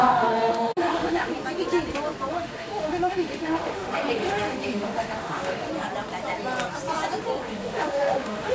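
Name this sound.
crowd voices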